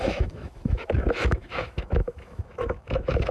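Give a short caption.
Irregular knocks, clicks and scrapes of handling, with crinkling of a clear plastic package being pulled open.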